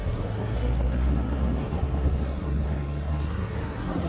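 City street traffic, with a low rumble that swells about a second in and eases before the end, as a vehicle passes close by.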